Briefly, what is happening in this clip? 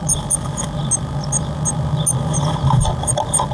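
Blue tit moving about inside a wooden nest box, with rustling and scratching in the moss nest and sharp taps and knocks on the wood.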